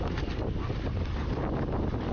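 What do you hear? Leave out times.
Dirt bike engine heard from the rider's own bike.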